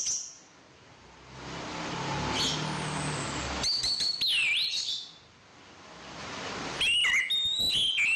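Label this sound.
songbird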